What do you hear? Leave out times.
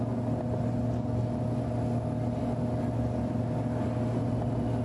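Automatic churros-forming machine running.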